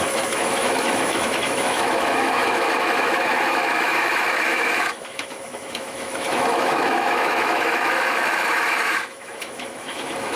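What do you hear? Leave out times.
Wood lathe running while a turning tool cuts into the inside of a spinning wooden bowl blank, hollowing it deeper.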